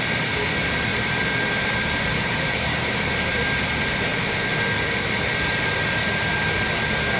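Steady background noise of a large covered arena: an even hiss with a low hum underneath and a faint, steady high whine.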